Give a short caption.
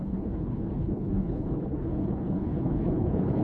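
U35 light-rail train running into the station along the platform: a steady rumble of wheels on rail that grows a little louder as the train comes close.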